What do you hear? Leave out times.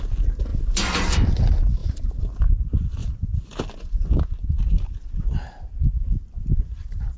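A mule being saddled: tack creaking and rattling and hooves shifting on gravel, over a heavy low rumble that rises and falls.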